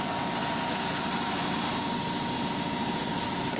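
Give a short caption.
Bridgeport VMC 800 CNC vertical machining center traversing its table along the X axis: a steady whir of the axis drive over the machine's running hum, with a thin steady tone.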